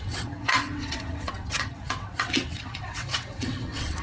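A knife blade scraping scales off a water snake against a stainless steel tray: repeated short, sharp scrapes and clicks of the blade on the snake and the metal, about three a second. The loudest stroke comes a little under a second in.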